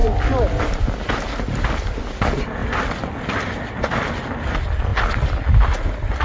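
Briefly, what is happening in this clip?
Footsteps on a dirt trail with irregular taps of trekking poles, over a steady low rumble.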